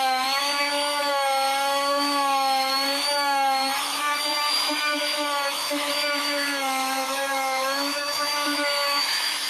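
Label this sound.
router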